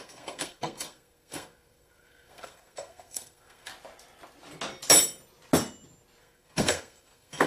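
Metal parts and tools being handled during moped repair work, clinking and knocking at irregular intervals. The loudest clanks come about five seconds in and near the end.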